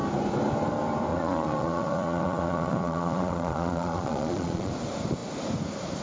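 Tow boat's outboard motor running at speed, with wind buffeting the microphone and the wake rushing; the engine note fades about two-thirds of the way through.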